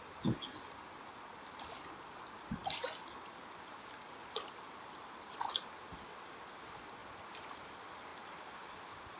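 A few small splashes and clicks from a hooked fish thrashing at the water's surface close to the bank, over the faint steady flow of a river.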